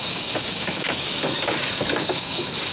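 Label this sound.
hiss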